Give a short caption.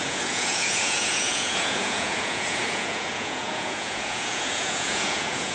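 Radio-controlled 4x4 short-course trucks racing on a dirt track, their motors whining up and down over a steady wash of noise as the pack circulates.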